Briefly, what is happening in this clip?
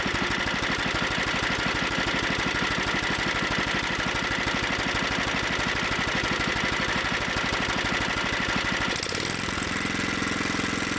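Kohler Magnum 8 single-cylinder engine on a Troy-Bilt tiller running steadily at idle with even firing pulses.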